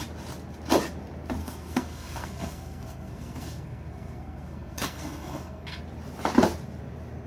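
Cardboard shipping box handled and turned over, giving a few dull thumps and scrapes of the cardboard, the loudest about half a second in and again about two-thirds of the way through.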